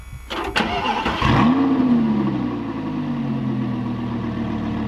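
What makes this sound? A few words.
car engine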